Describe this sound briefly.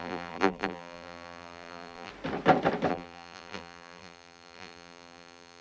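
Scattered knocks, clicks and clatter of objects being handled.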